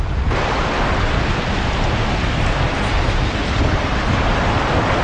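Shallow mountain stream rushing over boulders close by, a steady hiss of water that comes up fuller about half a second in, with wind rumbling on the microphone underneath.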